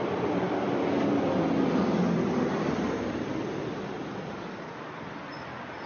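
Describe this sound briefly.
A bus passing close by on the street.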